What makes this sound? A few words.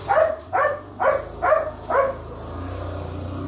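dog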